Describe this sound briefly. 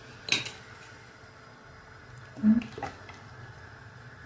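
A white soup spoon clinking and scraping against a glass bowl in a few short, separate clicks as pineapple pieces are scooped out.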